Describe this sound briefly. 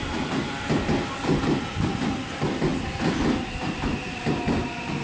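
Meitetsu 9500 series electric train pulling into a station platform. The approach builds up.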